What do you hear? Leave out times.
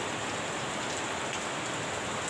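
Heavy rain falling steadily: a dense, even hiss with many scattered sharper drop hits.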